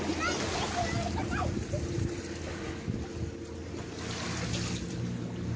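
Sea water sloshing and splashing, with a steady low engine hum from a boat throughout. Faint, distant voices call out briefly in the first two seconds.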